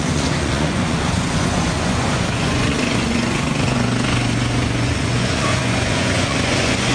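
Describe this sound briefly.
A loud, steady mechanical rumble like an engine running, unchanging throughout.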